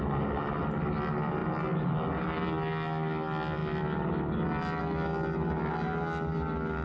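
North American AT-6 Texan's Pratt & Whitney R-1340 radial engine and propeller during an aerobatic manoeuvre. It gives a loud, continuous drone whose pitch slides down and back up as the plane dives and pulls through, easing off slightly near the end.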